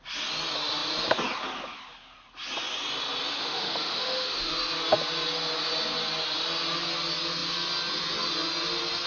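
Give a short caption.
Small toy quadcopter's motors and propellers running with a high-pitched whine.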